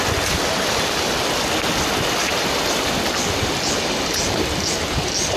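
Shallow river water rushing over flat rock ledges in a steady wash, with a few faint clicks.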